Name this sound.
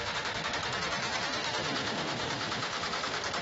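engine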